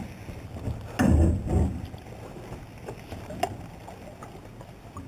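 A landing net holding a smallmouth bass knocks against the side of a small boat as the fish is brought aboard. One loud hollow thump comes about a second in, then a few faint knocks.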